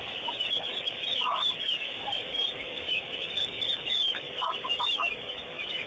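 A chorus of wild birds chirping and chattering, with a louder, lower call about one and a half seconds in and a quick run of four short notes about five seconds in.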